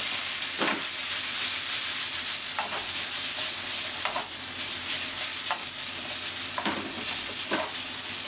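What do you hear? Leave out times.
Sliced pork and onions sizzling steadily in a frying pan while being stir-fried with wooden chopsticks, which clack and scrape against the pan a dozen or so times.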